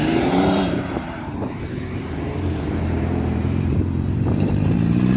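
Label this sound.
car engine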